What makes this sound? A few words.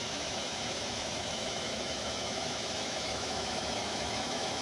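turbojet engine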